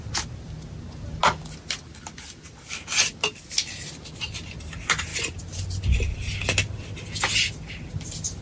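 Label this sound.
paper wrapping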